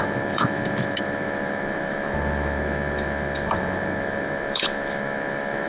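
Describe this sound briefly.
Light clicks and knocks of small tools being picked up and set down on a repair bench over a steady electrical hum.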